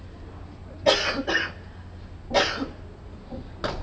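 A person coughing: a double cough about a second in, another cough midway, and a short one near the end, over a steady low hum.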